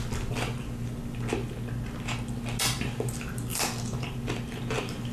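Eating sounds close to the microphone: chewing with a few short sharp clicks, the loudest about three seconds in, and a crisp bite into a raw cucumber slice about four seconds in.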